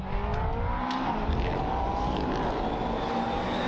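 McLaren 720S GT3 Evo race car's twin-turbo V8 accelerating hard toward and past, its engine note rising steadily in pitch through one gear. A few sharp pops come in the first couple of seconds.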